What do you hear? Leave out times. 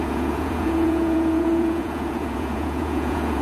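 Heavy diesel engine running steadily.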